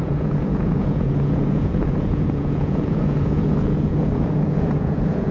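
Jet ski engine running steadily at cruising speed, its pitch held even, with water rushing past the hull and wind buffeting the microphone.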